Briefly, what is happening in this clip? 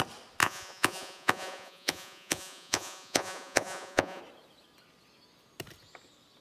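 A hatchet striking wooden boards and stakes.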